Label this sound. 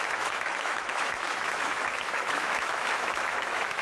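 crowd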